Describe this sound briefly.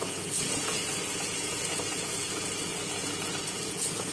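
Electric tabletop stone wet grinder running steadily, its revolving steel drum and stone rollers grinding soaked grain into a coarse batter.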